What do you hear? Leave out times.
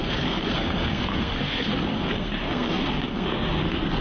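A steam-hauled train led by LNER B12 4-6-0 locomotive 8572 rolling past close by, its vintage carriages and a goods wagon following, with a steady rumble and wheels clicking and clattering over the rail joints.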